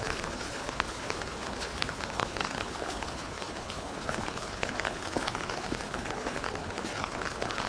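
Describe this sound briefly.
Steady rain falling on wet stone paving and bamboo.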